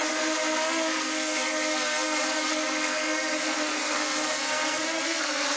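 DJI Mavic quadcopter's propellers and motors giving a steady, loud buzzing whine, heard close from a camera mounted on the drone, with small shifts in pitch as it flies.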